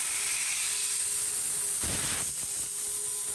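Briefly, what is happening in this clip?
Steady hiss of coolant water spraying over a wet marble slab on a CNC stone machining center, with a faint steady machine hum beneath.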